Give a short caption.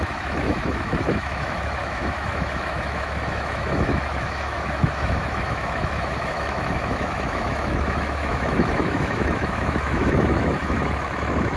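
Diesel engine of a 1992 International 4900 dump truck idling steadily.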